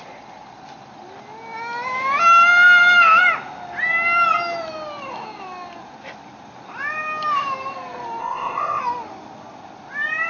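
Domestic cats caterwauling at each other in an angry standoff: a run of long, drawn-out yowls that rise and fall in pitch, the aggressive warning cries that come before a cat fight. The loudest yowl comes about one and a half to three and a half seconds in.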